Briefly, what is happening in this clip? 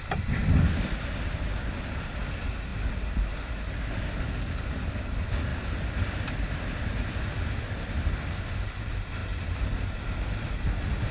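Strong wind buffeting the microphone over the rush of waves and spray along the hull of a sailboat sailing close-hauled upwind in heavy wind.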